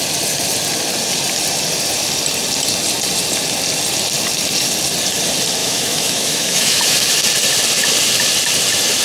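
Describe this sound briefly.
Minced garlic sizzling in hot olive oil in a steel frying pan, stirred with chopsticks.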